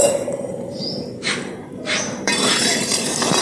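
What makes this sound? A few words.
ladle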